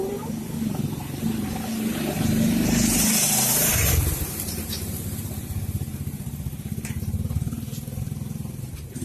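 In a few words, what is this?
vehicle engine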